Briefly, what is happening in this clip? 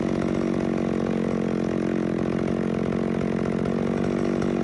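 Two-stroke McCulloch chainsaw idling steadily while resting on a log, not cutting.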